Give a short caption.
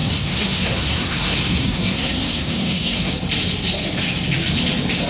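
Kitchen tap running into a sink as something is washed under it, a steady rush of water.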